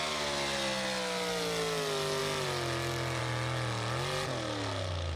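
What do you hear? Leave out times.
Supercharged pulling-truck engine at full throttle during a pull.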